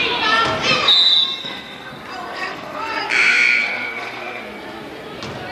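Shouting and chatter from spectators and players in a school gymnasium, with a referee's whistle blast about three seconds in.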